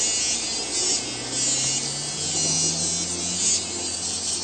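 Finishing Touch Flawless battery-powered facial hair remover buzzing steadily as it is run over the skin of the cheek and around the nose. Its low hum rises a little in pitch partway through.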